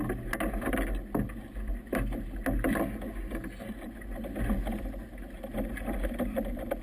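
Choppy river water slapping and splashing against the hull of a boat moving in 17-20 knot wind. Irregular sharp slaps come every half second to a second, more often in the first half, over a steady low rumble.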